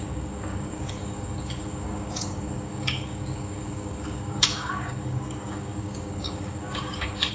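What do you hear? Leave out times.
Eating sounds: chewing, with scattered light clicks and taps of chopsticks and a metal spoon against the bowls, over a steady background hum.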